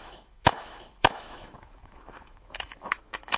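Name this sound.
pistol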